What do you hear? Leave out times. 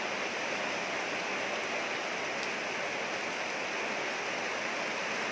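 Steady rain falling, an unbroken even hiss.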